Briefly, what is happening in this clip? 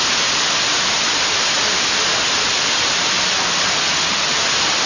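Waterfall plunging down a narrow rock cleft, heard close: a loud, steady rush of falling water and spray.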